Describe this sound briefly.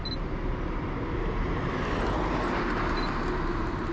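A vehicle passes.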